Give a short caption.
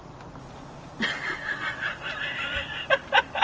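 A woman laughing.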